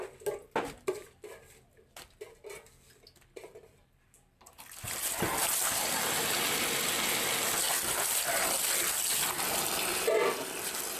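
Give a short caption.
Kitchen tap running onto leafy greens in a stainless steel sink as they are rinsed by hand, with rustling and knocks of the wet leaves being handled.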